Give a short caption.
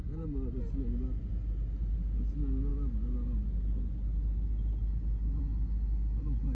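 Steady low engine and road rumble inside the cab of an old vehicle on the move.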